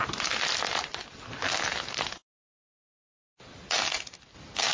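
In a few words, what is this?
doughnut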